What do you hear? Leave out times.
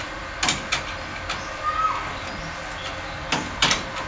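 Stick welder arc crackling and sputtering in short, irregular spurts as the electrode is struck and run on steel, in three spells with pauses between.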